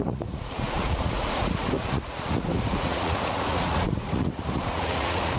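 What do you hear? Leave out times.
Wind buffeting the microphone in loud, uneven gusts, over small lake waves washing in the shallows.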